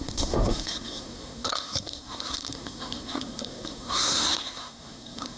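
Handling noise on a desk: a few knocks and a low thump near the start, scattered light clicks, then a short rustle ending in a sharp click about four and a half seconds in.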